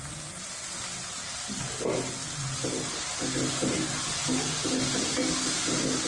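Chopped onions sizzling in hot oil in a metal kadhai. A metal ladle clanks on the pan about one and a half seconds in, then stirs them with repeated scraping strokes.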